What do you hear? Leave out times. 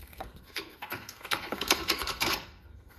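Steel hammer head being handled at a cast bench vise.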